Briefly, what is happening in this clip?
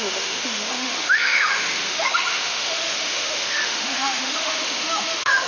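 Steady rush of running creek water, with people's and children's voices calling out now and then over it.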